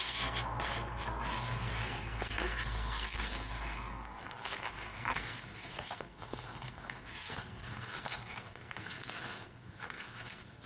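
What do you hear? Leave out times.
Paper pages and tucked-in cards and tags of a handmade junk journal being turned and handled, rustling and crinkling in irregular bursts, with a few sharp clicks.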